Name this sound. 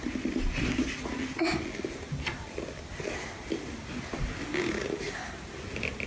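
paint bottle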